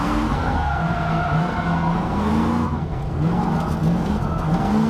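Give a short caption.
LS V8 engine of an E36 BMW drift car revving hard, its pitch rising and falling again and again, with tyres screeching through the slides.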